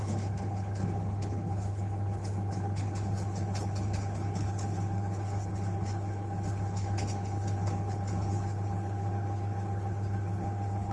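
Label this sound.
machinery hum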